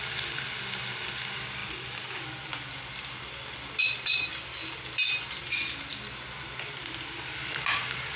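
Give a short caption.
Chopped onion, green chillies and crushed garlic and cumin sizzling in hot oil in a metal pan, with a steady frying hiss.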